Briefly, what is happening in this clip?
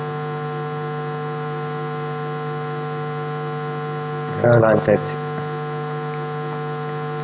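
A steady electrical hum, several steady tones at once, switches on abruptly and runs on evenly.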